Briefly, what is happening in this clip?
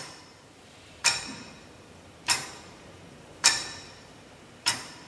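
Clockwork mechanism.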